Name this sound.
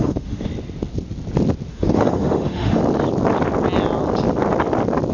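wind noise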